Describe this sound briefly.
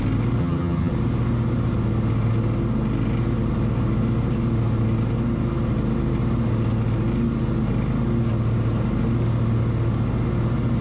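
Cub Cadet XT1 ST54 riding lawn mower running steadily while mowing thick tall grass and weeds.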